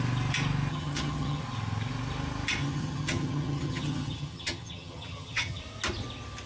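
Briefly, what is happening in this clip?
Metal clinks and taps of hand tools and parts on a car's rear wheel hub and drum brake.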